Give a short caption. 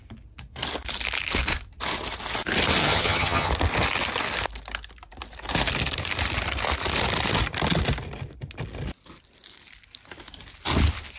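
Paper and plastic grocery bags rustling and crinkling in irregular bursts as groceries are handled, with a few sharp knocks of items being picked up and set down.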